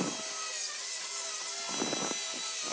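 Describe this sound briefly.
Angle grinder with a cut-off disc cutting through a polycarbonate windscreen sheet: a high motor whine that starts at once and sags in pitch each time the disc bites.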